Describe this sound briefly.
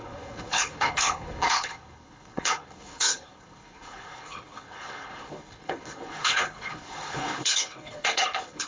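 Black aluminium gantry plate on plastic V-wheels slid back and forth along an aluminium extrusion, giving irregular metallic clicks and knocks. The wheels have just been snugged up on their eccentric nuts, and the plate is being run to check that they turn freely and are not too tight.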